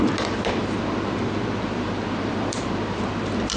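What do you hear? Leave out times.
Metal hand tools, line cutters and pliers, set down and picked up on a wooden counter.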